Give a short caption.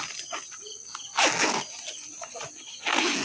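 Plastic wrapping and a nylon backpack rustling as they are handled, in short bursts.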